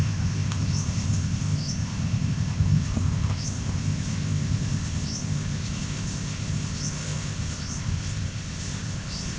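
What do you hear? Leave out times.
Outdoor ambience: a steady low rumble.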